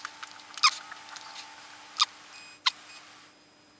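A few faint, short clicks, each sliding down in pitch, over a faint steady room hum; the sound drops out entirely about three and a half seconds in.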